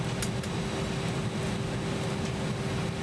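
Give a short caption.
Cabin noise of an Airbus A320-200 taxiing.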